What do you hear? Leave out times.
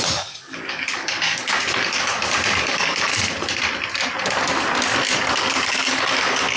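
A Playmobil RC toy train runs along plastic track, making a steady rattle of many fine rapid clicks from its wheels and carriages.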